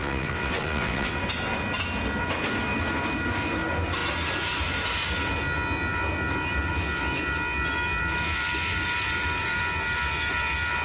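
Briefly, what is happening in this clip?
Tank cars and covered hoppers of a mixed freight train rolling past on curved track. Steady high-pitched wheel-flange squeal sounds over the rumble and clack of the wheels.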